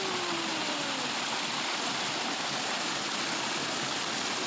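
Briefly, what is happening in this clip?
Small waterfall cascading over rocks: a loud, steady rush of splashing water.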